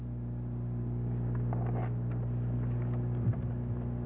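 Steady low electrical hum from the sound system, a stack of even tones that swells over the first couple of seconds and then holds, with a few faint ticks and rustles in the middle.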